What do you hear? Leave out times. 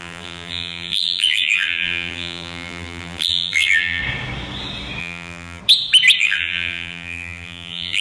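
Red-whiskered bulbul singing.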